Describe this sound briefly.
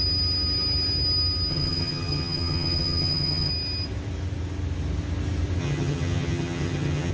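Steady low electrical hum from the induction furnace setup.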